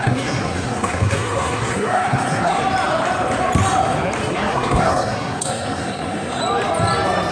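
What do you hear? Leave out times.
Indistinct chatter from spectators in a reverberant school gymnasium, with a basketball bouncing on the hardwood floor now and then.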